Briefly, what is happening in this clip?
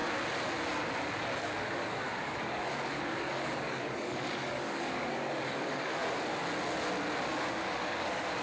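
Dirt late model race cars' V8 engines running together as the field laps a dirt oval, a steady loud engine drone.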